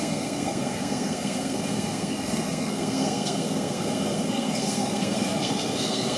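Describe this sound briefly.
Steady low rumble of traffic with faint, scattered high chirps.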